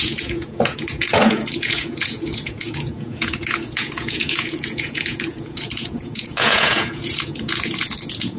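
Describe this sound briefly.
Paper wrappers of Canel's chewing gum pieces being torn open and crinkled by hand, in irregular bursts, with small clicks of gum tablets being set down on a wooden table.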